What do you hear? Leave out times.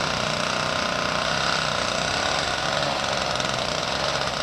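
Walk-behind snowblower's small gasoline engine running steadily as it throws snow.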